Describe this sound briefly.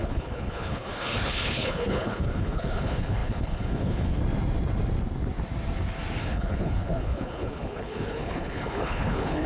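Go-kart running at speed on a track, heard from a camera mounted on the kart, with a heavy rumble and wind buffeting on the microphone; the motor's pitch rises and falls repeatedly through the lap.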